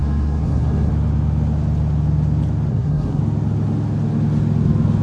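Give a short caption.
A neighbour's lawn mower engine running steadily, a low hum throughout.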